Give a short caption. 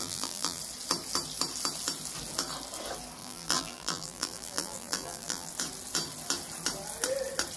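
Neyyappam batter (rice and jaggery) frying in hot ghee in a small iron pan: a dense sizzle full of fine crackling pops.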